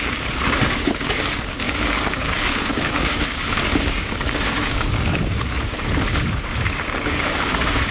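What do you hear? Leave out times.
Orbea Wild FS electric mountain bike's tyres rumbling and rattling over a rough gravel and rock trail on a descent, with steady wind noise on the microphone and small clicks from the trail.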